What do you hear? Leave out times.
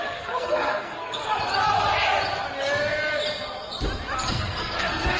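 A basketball being dribbled on a hardwood gym floor, with short sharp bounces, under shouting voices of players and spectators that echo around the gym.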